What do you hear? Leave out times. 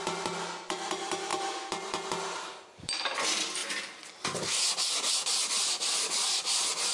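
Sandpaper on a hand sanding block rubbed back and forth in quick strokes across a bare steel fender, in two long spells. Between them come bouts of light tapping on the metal panel, which rings briefly, to knock down the last small bumps.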